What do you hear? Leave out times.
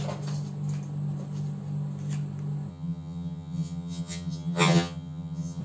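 Sheets of paper handled and pressed down on a tabletop: light rustles and small taps.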